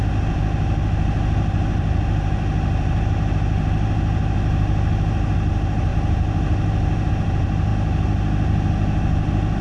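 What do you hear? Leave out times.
Cessna 172SP's four-cylinder Lycoming engine and propeller running steadily, heard from inside the cabin as an even drone.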